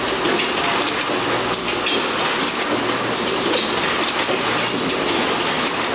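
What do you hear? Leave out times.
Automated produce packing line running: conveyor, weigher and bagging machinery make a steady mechanical rattle, with many small clicks and a low hum that comes and goes.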